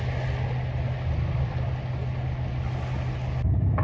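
A boat engine running with a steady low hum. About three and a half seconds in, the sound cuts to a louder low rumble with a sharp click.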